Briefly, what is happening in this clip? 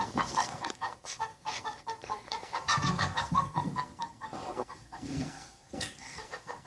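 Chicken squawking and clucking.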